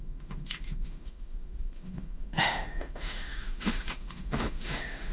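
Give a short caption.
Dry twigs and sticks rustling and snapping as they are handled, broken and pushed into a mud hearth, with several sharp cracks spread through.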